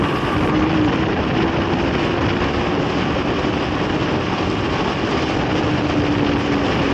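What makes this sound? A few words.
motorcycle engine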